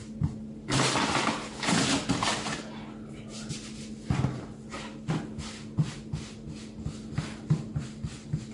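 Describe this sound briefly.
Hands patting and pressing pizza dough flat on a floured kitchen worktop: a run of soft taps and thumps.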